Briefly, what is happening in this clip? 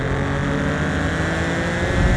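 Porsche 993 GT2's twin-turbo air-cooled flat-six pulling hard under acceleration, its note climbing steadily.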